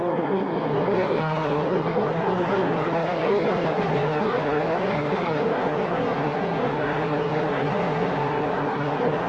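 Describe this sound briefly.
A pack of dirt modified race cars' V8 engines running at racing speed: a loud, steady drone from the field on the track.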